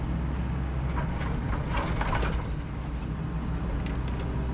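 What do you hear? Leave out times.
Excavator's diesel engine running steadily as it digs, heard from inside the cab, with the bucket scraping and clanking through stony gravel.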